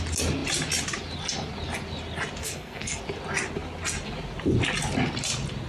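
Close-up chewing and mouth smacking of a person eating instant noodles and bread: a quick, irregular run of wet clicks, with a louder burst a little before the end.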